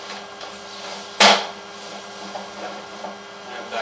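A single sharp knock about one and a half seconds in, over a steady low hum.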